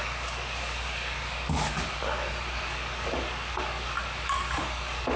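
A few light, separate knocks and clicks as a wired mouse's cable is handled and pulled across a table, the sharpest about one and a half seconds in.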